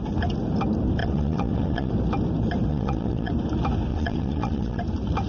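Car turn-signal indicator ticking steadily, about two clicks a second, over the low rumble of the car's engine and tyres on the road.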